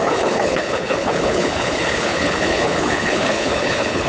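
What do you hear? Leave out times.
Amtrak passenger train of stainless-steel bilevel cars rushing past at speed.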